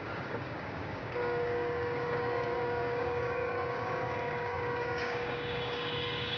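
A train's horn sounds one long, steady note starting about one and a half seconds in and holding for about five seconds, over the low rumble of a train on the tracks. Higher, thinner tones come in over the last few seconds.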